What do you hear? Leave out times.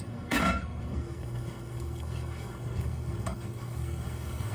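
Water heating to a rolling boil in a stainless steel stockpot on a gas burner, a steady low rumble and hum.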